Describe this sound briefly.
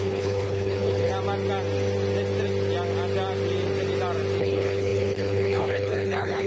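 Fire truck's diesel engine running steadily with an even hum while driving its pump to draw water from a canal through a suction hose. Voices in the background.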